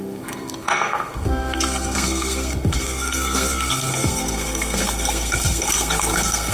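Wire whisk beating eggs and sugar in an enamel-lined saucepan: a sharp knock about a second in, then fast, continuous metal scraping and clinking against the pot.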